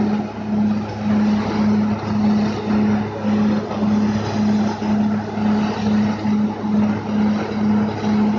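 Truck-mounted borewell drilling rig running under load: a steady low engine drone and a hum that pulses about one and a half times a second, over a dense rushing noise.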